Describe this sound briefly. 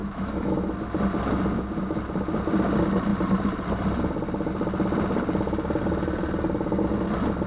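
2009 Yamaha 6 hp four-stroke outboard's single-cylinder engine running steadily after starting.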